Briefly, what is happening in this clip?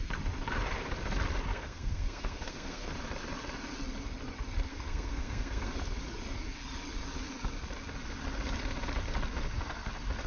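Wind rushing over the camera microphone, with the tyre rumble and rattling of a mountain bike riding fast down a dirt trail.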